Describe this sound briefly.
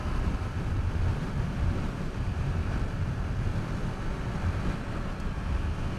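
Wind rushing and buffeting over the microphone at road speed, with the 2022 Kawasaki Z400's parallel-twin engine running steadily underneath.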